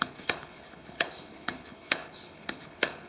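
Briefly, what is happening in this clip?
Easy Fermenter hand vacuum pump being worked on a fermentation lid on a mason jar, drawing the air out of the jar. It gives a series of faint, sharp clicks, about seven in all, at uneven intervals.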